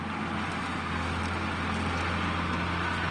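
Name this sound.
tractor engine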